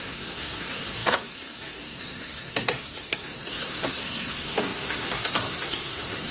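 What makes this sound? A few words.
ultrasonic cleaner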